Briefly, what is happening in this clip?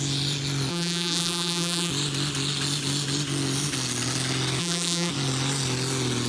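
Antique tractor engine at a tractor pull.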